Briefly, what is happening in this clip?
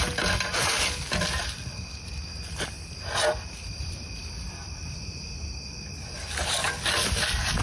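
Irregular rustling, scraping and sharp knocks close to the microphone, in clusters with quieter gaps between, from a phone being carried and handled. A steady high insect drone runs underneath.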